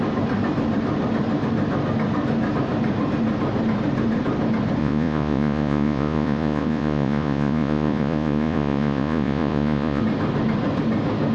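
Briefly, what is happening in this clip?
Large inline multi-cylinder marine diesel engine running steadily at constant speed, loud and close in the boat's engine room.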